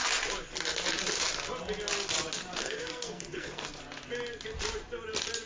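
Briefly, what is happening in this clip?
Trading-card box and foil pack wrapper being opened by hand: irregular crinkling, tearing and rustling.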